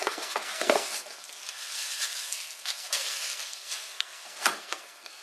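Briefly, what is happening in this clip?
Plastic film and bubble wrap crinkling and rustling as porcelain tableware is unwrapped by hand, with occasional clinks of ceramic against ceramic.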